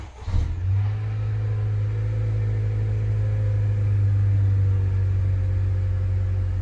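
A 2020 Honda Accord on its stock exhaust cold-starting about half a second in: the engine catches and settles straight into a steady idle.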